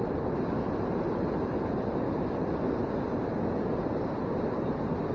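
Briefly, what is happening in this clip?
Steady rushing noise with no tone or rhythm in it, unchanging throughout.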